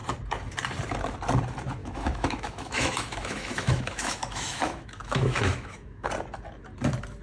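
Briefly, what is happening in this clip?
A GoPro Enduro battery pack being unpacked by hand: irregular clicks, taps and rustling of the packaging.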